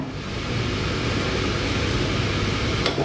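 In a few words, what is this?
espresso tamper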